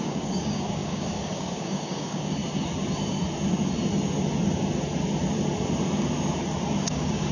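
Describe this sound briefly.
Boeing 737-800's CFM56-7B turbofan engines running steadily at low thrust as the airliner taxis past close by.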